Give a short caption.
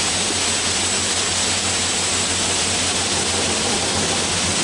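WDP 4B diesel locomotive with its turbocharged EMD engine, and the train behind it, running as a steady roar under a rushing hiss.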